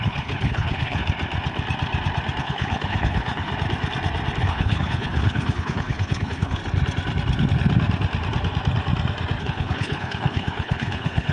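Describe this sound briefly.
Two-wheel walking tractor's engine running steadily under load as it ploughs a flooded rice paddy, a fast, even chugging.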